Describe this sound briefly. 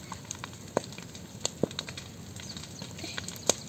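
Grass and brush fire burning, with irregular sharp crackles and pops over a steady background rush.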